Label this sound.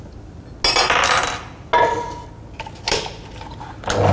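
drill press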